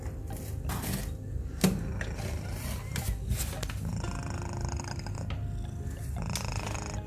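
Calico mother cat purring steadily while nursing her newborn kittens, with a short knock about one and a half seconds in.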